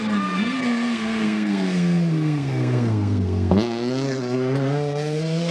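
Rally car engine running hard. The revs fall steadily for about three and a half seconds as it slows for a tight bend, a single sharp crack comes about two-thirds of the way through, and then the revs climb again as it accelerates out of the corner.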